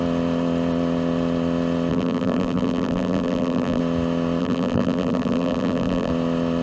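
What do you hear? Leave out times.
Junak M11 Cafe motorcycle engine running steadily at cruising speed, its pitch creeping slightly higher over the stretch.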